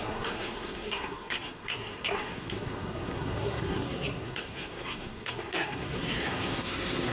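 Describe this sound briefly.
Steel spatula scraping and clacking against a wok while noodles and squid are stir-fried and sizzle.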